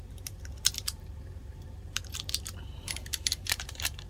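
Handgun magazine being handled and loaded with .380 ACP cartridges for a Ruger LCP II: a run of small, irregular metallic clicks that come faster in the second half.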